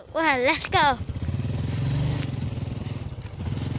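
Small motorcycle engine running steadily with a low, even putter, coming in about a second in.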